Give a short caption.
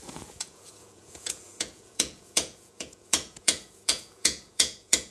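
A hammer tapping a flat-blade screwdriver against a seized plastic ABS wheel speed sensor to drive it out of its cast bore in the front hub.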